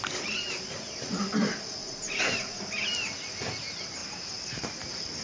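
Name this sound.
insect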